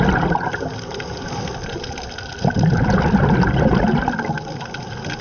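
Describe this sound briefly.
Scuba diver breathing underwater through a regulator.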